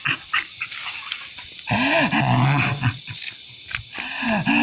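A person's voice making long wordless vocal sounds: two drawn-out cries, one about two seconds in and one about four seconds in that dips in pitch and then holds steady, with a few short clicks in between.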